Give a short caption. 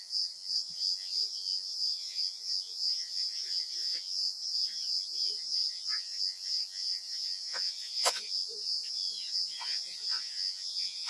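Insects trilling in a steady, evenly pulsing high chorus. Two sharp clicks cut through it.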